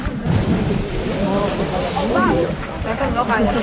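Strokkur geyser erupting: a rushing burst of water and steam that starts suddenly and keeps going, with spectators' excited voices over it.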